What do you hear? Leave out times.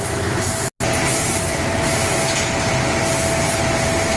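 Heliot Socksteam-MIDI sock boarding machine and factory machinery running: a steady low mechanical hum broken by short hisses.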